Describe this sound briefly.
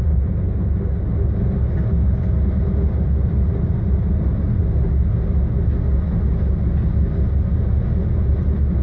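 Steady low rumble of a DB Class 185 (Bombardier TRAXX) electric locomotive running through a tunnel, heard from inside the cab: wheels on rail and running gear, with a faint steady hum underneath.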